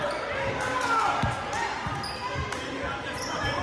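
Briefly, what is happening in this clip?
Basketball dribbled on a hardwood gym floor during a game, with short high sneaker squeaks and players and spectators calling out indistinctly, echoing in a large gym.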